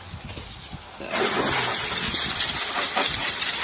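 A pressurised water spray switches on about a second in and hisses and spatters steadily over a car's engine bay.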